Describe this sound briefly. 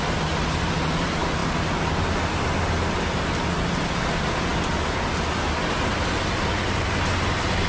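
Light rain dripping on concrete close by, over a steady hiss of busy traffic on wet roads far below. A low traffic rumble swells and fades as vehicles pass.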